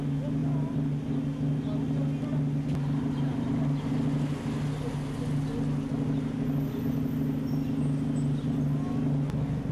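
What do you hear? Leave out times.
A vehicle engine running at a steady idle.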